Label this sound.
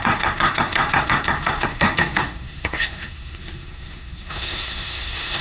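knife chopping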